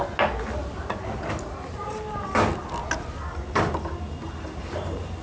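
Several light, separate metallic clicks and taps from sewing-machine parts being handled and refitted under the needle, around the bobbin case and needle plate.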